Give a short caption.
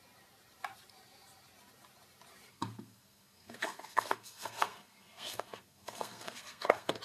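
Cardboard packaging being handled and opened by hand.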